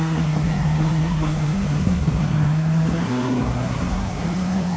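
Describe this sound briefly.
Lifted Hummer H2 on oversized mud tyres, its engine running steadily as it drives through muddy water.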